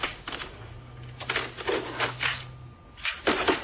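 Light clicks and clatter of plastic CD cases being handled and sorted through in a box, in quick irregular runs, with a faint low hum under the middle.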